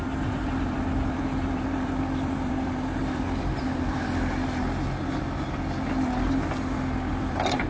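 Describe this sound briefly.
Manitou backhoe loader's diesel engine running steadily while the backhoe digs sand, with a few sharp knocks from the working arm and bucket.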